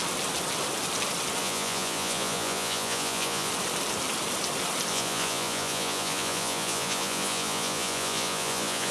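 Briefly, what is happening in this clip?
A steady, even hiss with a few faint ticks in it.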